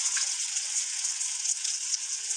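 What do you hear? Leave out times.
Chopped onions sizzling steadily in hot oil in a metal kadhai, frying until they turn lightly red.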